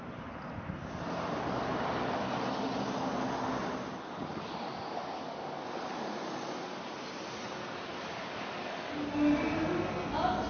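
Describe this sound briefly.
Street traffic noise: vehicle engines running and passing, a steady rumble and hiss whose character shifts several times.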